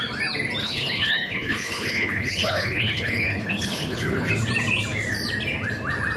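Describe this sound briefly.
Many caged songbirds singing at once: a dense, unbroken chorus of overlapping whistles, chirps and chatter.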